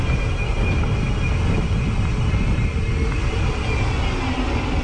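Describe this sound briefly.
A mountain bike rolling on a dirt trail: steady tyre rumble and hum, with wind rumbling on the microphone.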